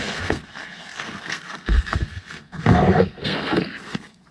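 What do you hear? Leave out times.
Thin plastic film wrap crinkling and tearing as a food tray is unwrapped and handled, with several sharp knocks in between.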